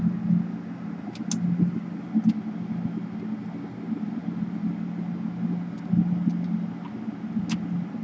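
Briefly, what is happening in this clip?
Exhaust fan running with a steady low hum that swells unevenly. Scattered light clicks come from a screwdriver and wires being handled in a laptop chassis.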